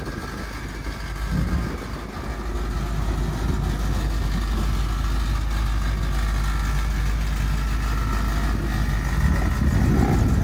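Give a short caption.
1971 Chevrolet C50 dump truck's engine idling steadily, with a few brief louder low rumbles coming and going.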